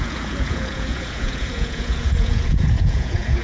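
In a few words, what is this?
wind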